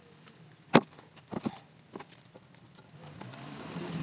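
Metal-on-metal work on a Speedi-Sleeve being fitted over a crankshaft's rear seal surface, played back sped up: one sharp metallic knock about a second in, two lighter clicks just after, and a rough scraping that builds near the end.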